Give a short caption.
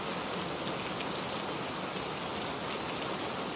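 Steady rain falling: a dense, even patter of drops with no thunder.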